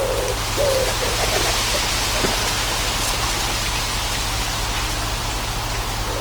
Sound effects > Natural elements and explosions
Birdsong,Wind Noise and Footsteps
Recorded in mono with an SE7
birdsong, nature, wildlife